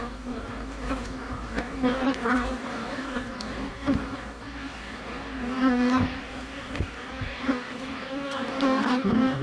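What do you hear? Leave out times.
Honeybees buzzing over an opened hive: a steady hum from the colony, with single bees flying close by in a wavering pitch. A few sharp clicks and knocks come through.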